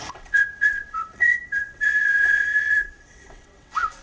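A person whistling a tune in single clear notes: a run of short notes, one long held note in the middle, then after a short pause a quick upward swoop into more notes near the end.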